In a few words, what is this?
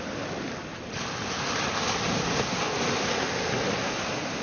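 surf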